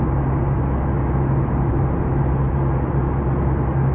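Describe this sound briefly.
Steady cabin drone of a Boeing 737 MAX 8 in flight, heard inside the cabin beside the wing: the CFM LEAP-1B engines' hum, a few steady low tones, over rushing airflow.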